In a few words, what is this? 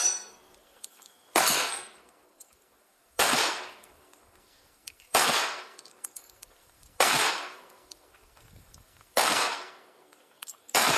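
gunshot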